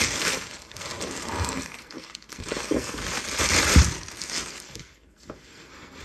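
Loose clear plastic bag crinkling and rustling in bursts as it is pulled off a die-cutting machine, with a dull knock about three and a half seconds in as the machine is laid down flat; quieter rustling near the end.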